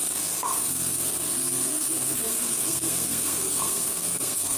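Ivy gourd pieces sizzling steadily in oil as a spatula stirs them in a nonstick kadai, with one knock of the spatula against the pan about half a second in. The gourds are being cooked soft in oil alone, with no water.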